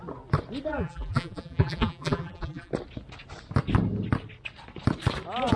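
Basketballs bouncing on a court floor: irregular, overlapping thuds from more than one ball, with voices between.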